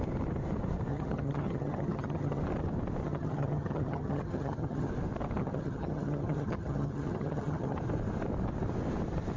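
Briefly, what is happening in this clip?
Steady wind rush over the microphone with the road and engine noise of a moving vehicle.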